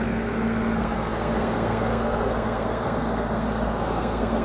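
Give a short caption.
Steady rumble of road traffic and construction machinery, with a constant low hum running underneath.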